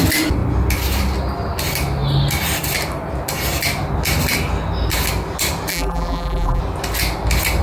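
Potato being peeled by hand: short, light scraping strokes of the blade across the skin, about two a second with an uneven rhythm.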